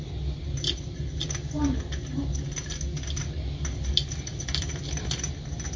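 Scattered light clicks and taps, about one or two a second, over a low steady hum.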